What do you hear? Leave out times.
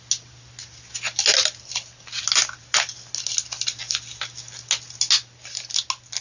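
Plastic case of a cheap Chinese tablet clicking and snapping as its snap-fit clips are pried apart.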